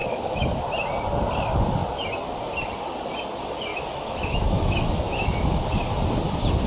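Short, high bird chirps repeated about twice a second, stopping shortly before the end, over wind rustling the leaves and buffeting the microphone. The wind eases in the middle and picks up again near the end.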